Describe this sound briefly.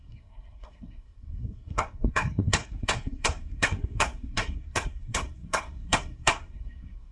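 Claw hammer driving nails into wooden boards.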